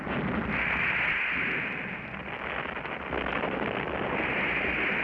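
Archival recording of a World War II tank battle: a dense, continuous din of battle noise with a heavy low rumble and a few faint shots near the middle. It has the dull, narrow, hissy sound of an old field recording.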